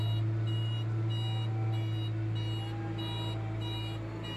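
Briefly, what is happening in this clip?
JCB backhoe loader's diesel engine working under changing load.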